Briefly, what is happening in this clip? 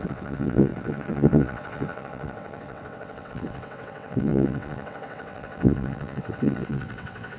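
Single-cylinder diesel engine of a two-wheel walking tractor running steadily under load as it ploughs a flooded rice paddy on steel cage wheels.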